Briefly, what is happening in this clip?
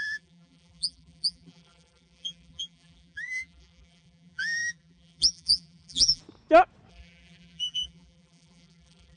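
Shepherd's whistle commands to a working sheepdog: a series of short, sharp whistle blasts and rising notes, some in quick pairs.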